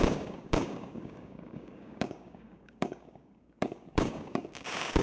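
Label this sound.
fireworks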